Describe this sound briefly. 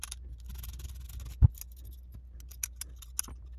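Small metal nuts and lock washers clicking and clinking as they are picked up and set down, with brief scrapes of handling in between. A few sharper taps stand out.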